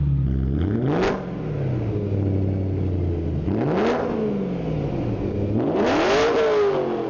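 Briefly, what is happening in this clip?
BMW E92 M3's S65 V8 revved in quick blips through a Meisterschaft GT exhaust, each rev rising sharply and dropping back; the earlier blips are with the catalytic converters in place, the later ones with Turner test pipes (cat delete) and a sharp crackle on top.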